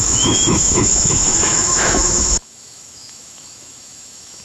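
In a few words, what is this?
insects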